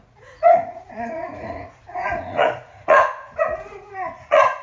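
Dog barking in short, sharp barks, about half a dozen spread over a few seconds, during excited play.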